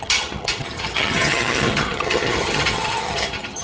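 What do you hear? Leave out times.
Repetitions of a lat pulldown on a chain-driven machine.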